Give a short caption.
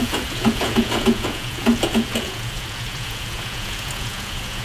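Hot oil bubbling and crackling steadily around baskets of potato fries and chicken in a commercial deep fryer, with a steady low hum underneath.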